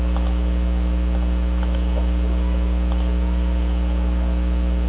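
Steady low electrical mains hum picked up by the recording microphone, with a few faint clicks.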